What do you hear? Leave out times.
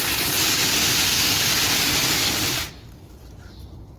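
Garden hose spray nozzle showering water onto plants, heard as an even hiss of spray on leaves.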